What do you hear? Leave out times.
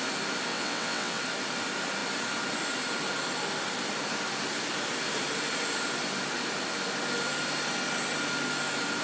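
Industrial infrared glass dryer running, its blowers making a loud, steady whoosh with a thin, steady high whine.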